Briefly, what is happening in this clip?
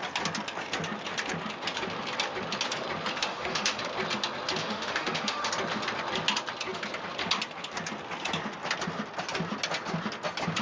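Old single-cylinder stationary diesel engine with heavy open flywheels, running steadily at slow speed with a fast, even knocking beat while it drives a bore-well water pump.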